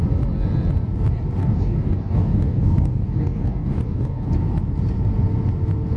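Steady cabin rumble of an Airbus A319 on approach with its flaps extended: engine and airflow noise heard through the cabin over the wing, deep and even, with a few faint steady engine tones above it.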